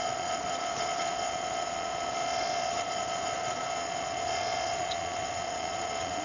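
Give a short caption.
Laptop background noise: a steady hum with several constant high tones over a low, even hiss.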